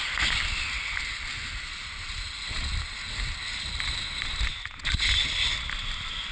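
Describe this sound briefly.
Wind buffeting the microphone of a camera riding on a snow tube, with the hiss of the tube sliding over snow, gradually getting quieter.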